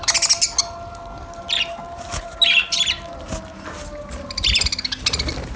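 A flock of budgerigars chirping and chattering in several short bursts.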